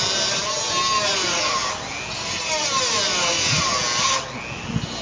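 Small power tool cutting into the sealed copper cornerstone box: a steady grinding whine with a wavering pitch. It drops out briefly about two seconds in and again for about a second near the end.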